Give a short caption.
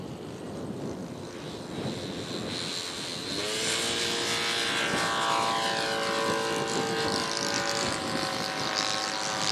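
Engines of radio-controlled model airplanes running in flight.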